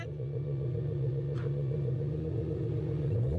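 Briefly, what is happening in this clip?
Nissan GT-R's twin-turbo V6 running steadily while the car waits to launch.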